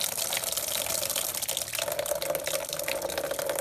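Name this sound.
pouring water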